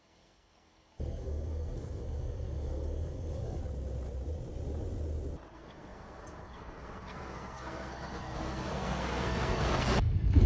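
Ford Transit van driving along a gravel road: engine running and tyres rolling over the gravel, a heavy low rumble. It cuts in suddenly about a second in, drops sharply about halfway, then builds steadily as the van comes closer and passes.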